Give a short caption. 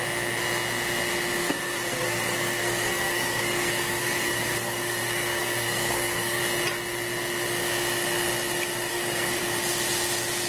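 CNC cylindrical grinder running steadily during straight grinding of a steel shaft: a constant whine from the spinning grinding wheel and machine drives.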